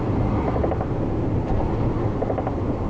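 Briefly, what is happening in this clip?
Lorry cab interior: steady engine and road noise while driving on a wet road.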